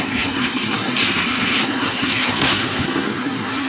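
Steady workshop background noise with a few light knocks and rubs as the wooden stretcher frame is handled on the table.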